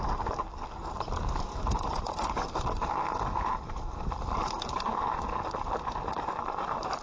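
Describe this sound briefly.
Mountain bike descending a rough dirt and stone trail. Wind buffets the camera microphone while the tyres crunch over the ground and the bike rattles and clatters over bumps, in a steady stream of small knocks.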